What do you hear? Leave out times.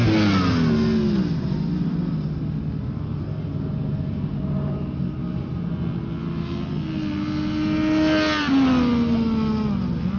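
Racing motorcycles passing at speed on a circuit.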